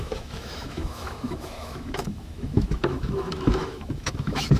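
Scattered knocks and clunks of fishing gear being handled in a boat, a wooden fish-measuring board being lifted and moved among them. The loudest is a sharp thump near the end.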